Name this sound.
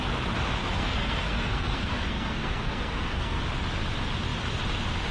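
rain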